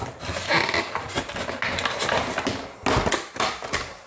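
Clear plastic packaging crinkling and crackling in the hands as it is worked open to get a toy's accessories out, with scattered sharper clicks.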